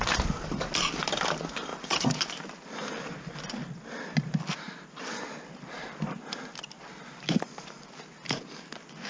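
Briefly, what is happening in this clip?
Technical ice tools being swung into steep ice.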